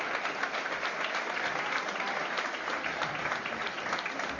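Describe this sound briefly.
Audience clapping and applauding steadily, a dense patter of many hands.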